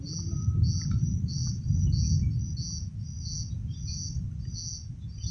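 Crickets chirping in a steady rhythm, about two chirps a second, over a low rumble.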